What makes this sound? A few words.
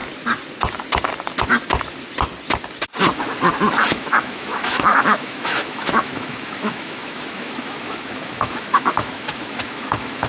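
chopping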